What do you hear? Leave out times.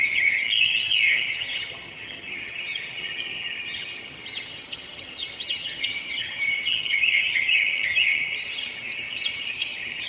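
Small birds chirping.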